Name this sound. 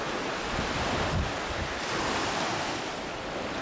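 wind and waves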